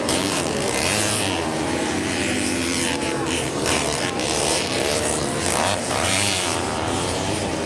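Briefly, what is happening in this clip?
Several modified 130 cc underbone racing motorcycles revving hard on a dirt track, their engine pitches rising and falling and overlapping.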